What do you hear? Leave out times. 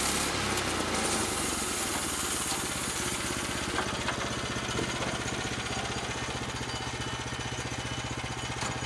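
Woodland Mills HM126 bandsaw mill cutting a maple log, its 9.5 hp Kohler single-cylinder engine running steadily under a loud hiss from the band blade in the wood.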